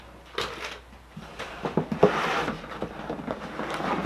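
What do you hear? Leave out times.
Cardboard shipping box being opened by hand: flaps pulled back and contents shifted, giving several short bursts of scraping and rustling cardboard.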